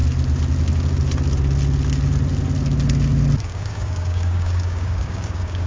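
Steady low hum of a nearby vehicle engine running, with fine irregular crackling ticks throughout. The hum's upper tones drop out about three and a half seconds in, leaving a lower, steady drone.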